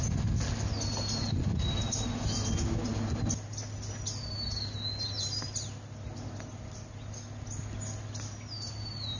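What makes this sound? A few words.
bird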